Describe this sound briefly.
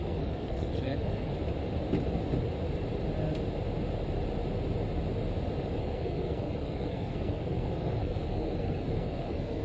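Steady flight-deck noise of an Airbus A330-300 in flight: a constant low rush and hum that does not change.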